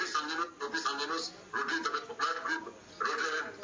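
A man's voice speaking into a microphone over a public-address system, in short phrases broken by brief pauses.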